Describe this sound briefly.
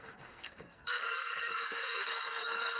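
Handheld Mastercraft electric power tool working a glued-up wooden block, its motor running with a steady high whine.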